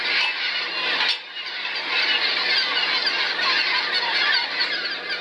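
A large flock of gulls calling over one another in a dense, raucous din. The sound briefly drops away just over a second in, then resumes.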